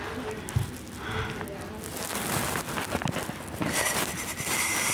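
Plush toy snakes handled close to the microphone: fabric rubbing and rustling, louder in the second half, with a sharp click about three seconds in.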